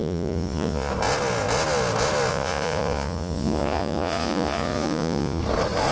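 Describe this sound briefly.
Several sport motorcycles idling with throttles being blipped, engine pitch repeatedly rising and falling.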